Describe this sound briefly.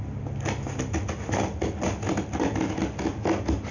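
Scissors cutting and scraping along packing tape on a cardboard box, in two spells of snips and scrapes.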